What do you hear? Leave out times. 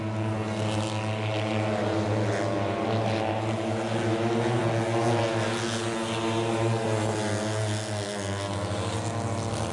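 Several mini speedway motorcycles racing around the track together, their engines revving up and easing off so the pitch keeps rising and falling, over a steady low drone.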